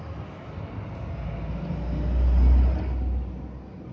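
A motor vehicle passing: a low engine rumble swells to a peak about two and a half seconds in and fades away within the next second, over steady outdoor background noise.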